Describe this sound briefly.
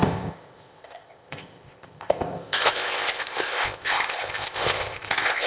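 Stainless-steel pot and mussel shells clinking.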